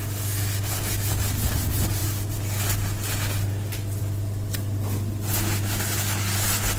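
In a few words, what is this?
paper towel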